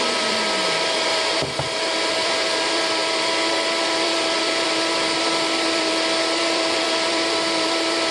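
NutriBullet personal blender running steadily, its motor holding one fixed pitch as it grinds a blueberry-banana smoothie of partly frozen, not fully thawed bananas.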